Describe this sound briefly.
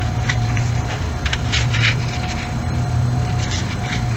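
Crochet hook and yarn being worked close to the microphone: soft, irregular scratches and clicks, over a steady low hum.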